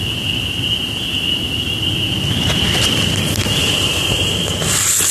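A faint, steady high-pitched tone with a single click partway through, then about four and a half seconds in, footsteps begin crunching through dry fallen leaves.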